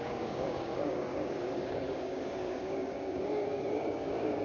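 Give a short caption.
Racing powerboat engine running at high revs on the course.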